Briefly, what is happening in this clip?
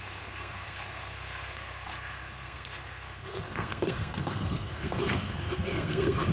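Onion and tomato masala sizzling in oil in a kadai over a wood fire.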